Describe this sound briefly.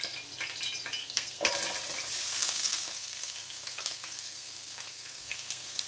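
Sliced red onions hitting hot cooking oil in a pan and sizzling loudly, with a spoon stirring and clinking against the pan.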